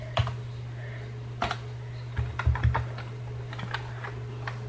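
A few faint, scattered computer keyboard key presses as a code is typed in, over a low steady hum.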